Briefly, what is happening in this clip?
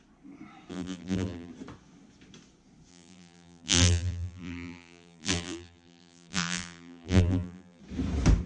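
A GE stainless-steel dishwasher knocking and thudding against the cabinet opening and floor as it is shifted and pushed into place, about seven separate bumps.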